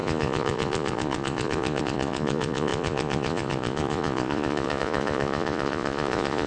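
The single-cylinder S301D petrol engine of a 1977 Esiok S7 garden tractor, running steadily at idle with an even, rapid knocking beat of about twelve a second.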